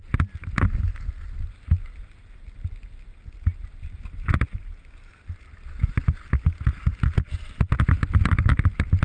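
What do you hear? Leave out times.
Skis scraping and chattering over packed snow while skiing downhill, with wind rumbling on a helmet-mounted camera. The noise comes in uneven surges full of sharp scrapes.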